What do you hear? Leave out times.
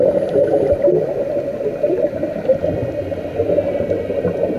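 Scuba divers' regulator exhaust bubbling underwater, heard muffled through a waterproof camera housing.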